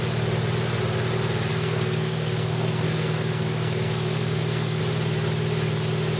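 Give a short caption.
Towboat's engine running at a steady speed, with the rush of the churning wake water behind it.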